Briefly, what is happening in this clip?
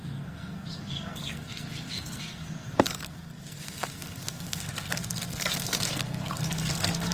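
Soaked sand-cement chunks being squeezed and crumbled by hand, a gritty crunching and crackling with bits dropping and splashing into a tub of foamy water.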